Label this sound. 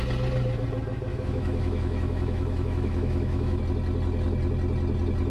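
car engine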